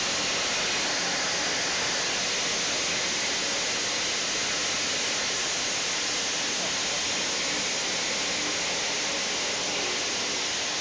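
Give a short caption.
Industrial paint can crusher/grinder running: loud, steady machine noise that holds level throughout.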